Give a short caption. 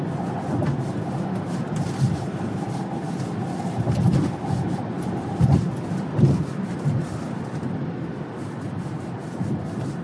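Steady rumble of a car driving, heard from inside the cabin: engine and tyre noise, with occasional bumps and knocks from the road.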